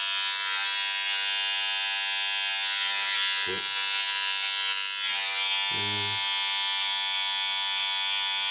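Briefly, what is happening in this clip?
Remington electric shaver running with a steady buzz as it trims the hairline of short cropped hair.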